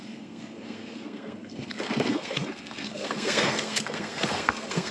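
Boat motor humming low and steady while trolling. About two seconds in, uneven water splashing and rustling join it as a hooked kokanee salmon is netted beside the boat.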